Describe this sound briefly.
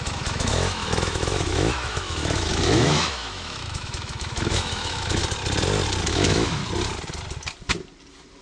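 Enduro motorcycle engine revving in repeated rising and falling bursts as a rider climbs a rough trail.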